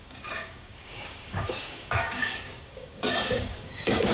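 Cooking utensil clinking and scraping against a pot, several separate knocks and scrapes.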